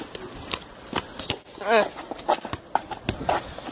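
Irregular light knocks and clicks, with a short vocal "uh" about two seconds in.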